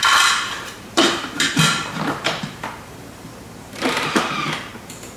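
Thermomix lid being set on the mixing bowl and pressed down into place: a few sharp plastic-and-metal knocks and clatters, then a short scrape about three and a half seconds in. No motor is running yet.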